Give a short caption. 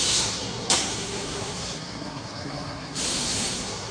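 Rubber profile extrusion and vulcanization line running with a steady machine hum.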